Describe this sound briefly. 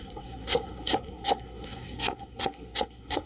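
Cleaver chopping green onions on a wooden cutting board.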